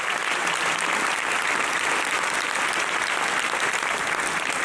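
A large auditorium audience applauding: dense, steady clapping from thousands of hands.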